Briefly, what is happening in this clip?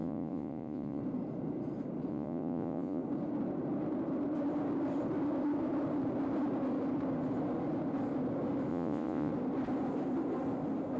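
Madrid Metro Series 8400 train heard from inside the passenger car as it runs through the tunnel: a loud, steady rumble from the wheels on the rails, with faint light ticks now and then.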